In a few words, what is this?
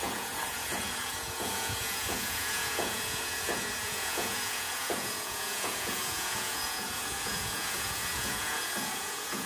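hand saw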